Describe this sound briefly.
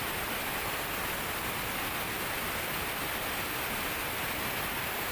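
Band sawmill running with a steady mechanical whine.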